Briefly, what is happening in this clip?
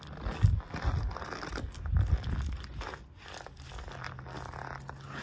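Nike Air Force 1 Mid sneakers crushing bananas on concrete: wet squelching and crunching of peel and pulp under the soles.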